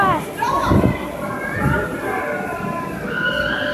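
Children's voices and calls with background chatter of kids playing, loudest in the first second or so.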